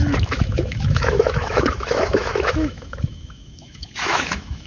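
Water sloshing in a plastic bait bucket, then tipped out in a brief splashing pour about four seconds in.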